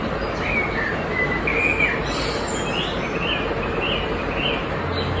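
A bird chirping a string of short calls that bend up and down in pitch, the last four evenly spaced, over a steady background hiss with a faint hum.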